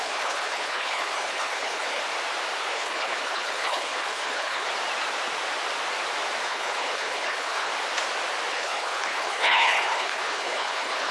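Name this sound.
ambient noise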